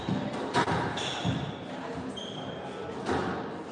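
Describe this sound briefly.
Squash rally.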